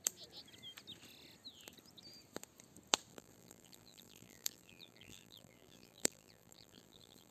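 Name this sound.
fire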